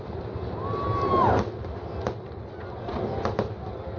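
Aerial fireworks bursting: about five sharp bangs, two of them close together about three and a half seconds in. Midway there is a brief held whistle that falls in pitch as it ends.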